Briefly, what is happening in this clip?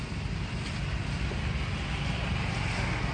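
Wind rumbling on the microphone: a steady low noise with no pitch to it.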